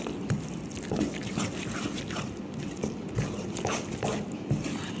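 Metal spoon stirring thick semolina batter with chopped vegetables in a stainless steel bowl: a squelchy scraping with irregular clicks of the spoon against the steel.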